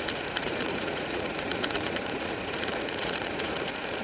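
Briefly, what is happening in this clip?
Buell 1125R motorcycle's V-twin engine running steadily at road speed, mixed with steady wind rush over the microphone.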